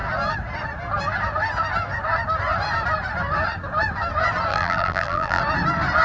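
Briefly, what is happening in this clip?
A large flock of geese calling as they fly overhead: a dense, unbroken chorus of many overlapping calls.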